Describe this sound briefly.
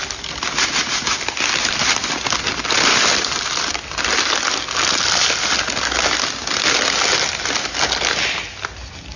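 Plastic food packet crinkling and rustling as dry roasted kunafa vermicelli is shaken out of it into a glass bowl.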